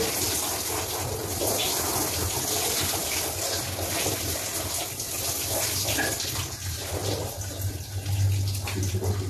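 Tap water running and splashing into a bathroom sink, with the squishing and rubbing of a wet, soapy mesh bath puff. The water sound grows quieter near the end.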